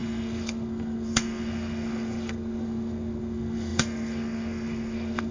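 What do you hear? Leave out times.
A steady mechanical hum, even in pitch, with several sharp clicks at irregular intervals.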